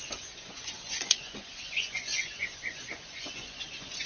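A steady high buzz with scattered clicks and rustles, and a short run of about six quick chirps about two seconds in.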